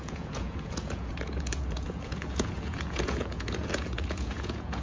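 Crinkling and rustling of a grow kit's packaging being handled, with many small irregular clicks.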